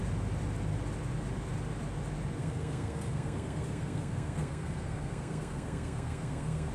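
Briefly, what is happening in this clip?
Scania Enviro400 MMC double-decker bus heard from inside on the upper deck while driving: a steady low engine and drivetrain rumble with road noise.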